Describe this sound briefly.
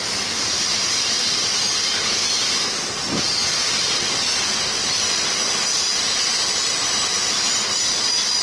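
Double-stack intermodal train cars rolling downgrade around a curve, their wheels giving a steady high squeal and hiss against the rails.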